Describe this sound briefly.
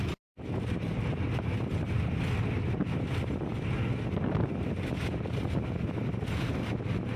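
A moving bus heard from inside: a steady rumble of engine and road, with wind buffeting the microphone through the open window.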